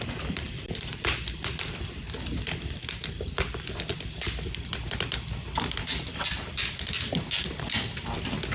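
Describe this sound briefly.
Crackling wood fire: irregular sharp pops and snaps over a low rumble, with a thin steady high tone underneath.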